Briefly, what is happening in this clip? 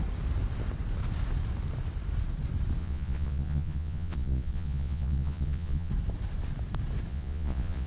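Wind buffeting the microphone of a camera carried on a fast cross-country ski run, with the hiss of skis gliding in a groomed snow track.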